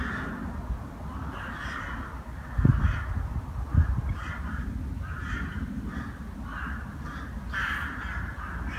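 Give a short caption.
A flock of rooks cawing, many short harsh calls overlapping and following each other irregularly, as the birds gather at food.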